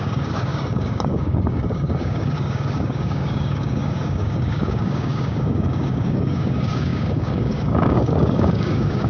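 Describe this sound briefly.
Motorbike engine running at a steady cruising speed, heard from on the bike, with wind rushing over the microphone. A constant low hum with a faint steady whine above it.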